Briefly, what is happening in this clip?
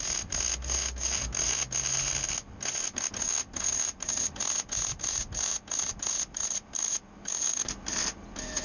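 Crackling of a Miller Millermatic MIG welder's arc as steel is welded, the crackle stopping and restarting many times in short runs.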